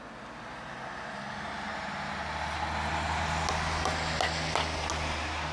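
A low steady hum swells up and holds. Near the middle come five sharp knocks, about three a second.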